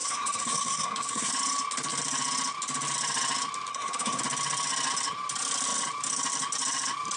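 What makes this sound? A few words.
wood lathe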